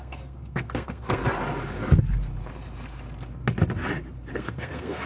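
Containers of vehicle fluids knocking and scraping as they are set into a truck's storage compartment, with several sharp knocks between stretches of rustling.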